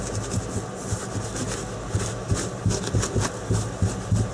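Paper towel wetted with denatured alcohol being scrubbed over the soldered tops of battery cells, wiping off flux residue: irregular soft scratching rubs with small knocks, the strongest about three and four seconds in.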